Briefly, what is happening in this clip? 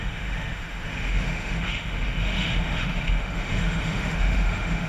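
Motorbike engine running and wind rushing over the microphone while riding a dirt track.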